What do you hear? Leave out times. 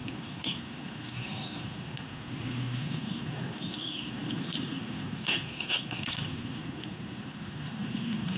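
Small knife blade whittling and scraping a thin wooden stick.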